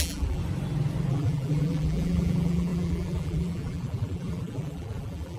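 A low, steady background rumble that swells a little in the middle, with two short sharp clicks near the start.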